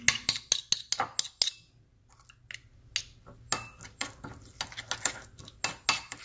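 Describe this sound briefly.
Metal spoon stirring and scraping a thick, wet marinade of minced garlic and shallot in a ceramic bowl, with many quick clinks and scrapes of metal on ceramic.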